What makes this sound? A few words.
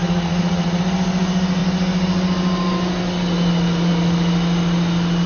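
crane engine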